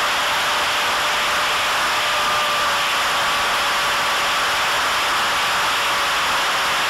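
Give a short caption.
A model airplane's motor and propeller, recorded by its onboard camera in flight: a steady whine that sags slightly in pitch, over a loud rush of wind and propeller wash.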